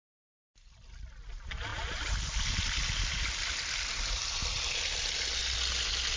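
Water pouring steadily from the end of a sump pump discharge hose onto the ground. It starts about half a second in and builds quickly to a steady flow.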